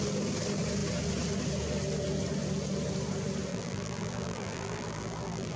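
A motor running steadily, a low hum under a wash of noise, easing off a little toward the end.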